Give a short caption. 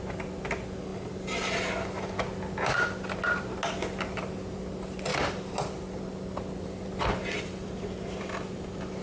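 Irregular clicks, taps and knocks of a Denon MC6000 DJ controller's casing being handled and worked apart, the top panel coming loose from its metal chassis.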